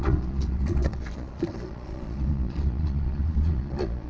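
Light metallic clicks and knocks of hand work on a semi-trailer's air brake chamber mounting, the loudest about four seconds in, over a steady low rumble.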